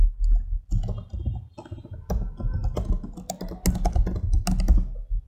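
Computer keyboard typing: a run of irregular key clicks as a short phrase is typed, busiest in the middle and latter part.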